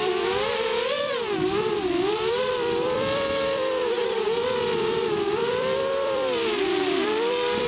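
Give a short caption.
Four brushless motors and propellers of an FPV quadcopter whining in flight. The pitch rises and falls constantly with the throttle, and the motors' tones sit slightly apart from one another.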